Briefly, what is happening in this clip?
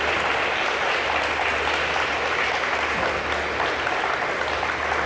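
Audience applauding.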